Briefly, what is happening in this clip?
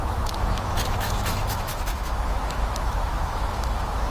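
Split birch kindling being handled and lit.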